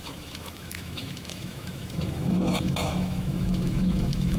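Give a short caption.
Experimental sound-art mix made from manipulated recordings of a house and its surroundings: a low drone with scattered clicks and crackles.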